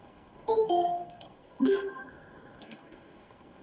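A few sharp clicks and light knocks on something hard, several with a brief ringing tone after them: two close together just under a second in, another at about two seconds, and fainter small clicks in between and later.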